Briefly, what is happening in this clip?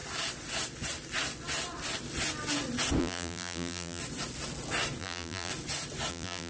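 A masa pupusa sizzling on an oiled Presto griddle.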